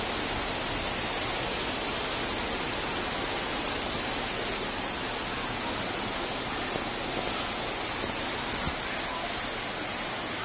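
Floodwater rushing down a flooded street: a steady, even rush of flowing water.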